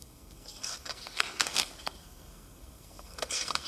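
Paper rustling as pages of a spiral-bound sketchbook are turned by hand, in two short spells: about a second in and again near the end.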